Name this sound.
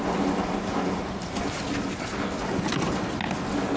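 screwdriver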